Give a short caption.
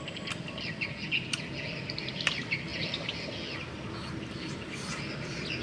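Small birds chirping in short repeated calls over a steady outdoor background hum, with a few sharp clicks along the way.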